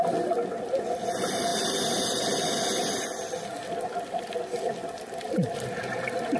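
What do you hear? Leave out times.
Scuba regulator breathing underwater.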